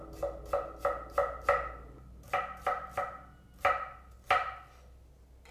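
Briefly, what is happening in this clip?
Chef's knife chopping potato into fine matchstick strips on a wooden cutting board.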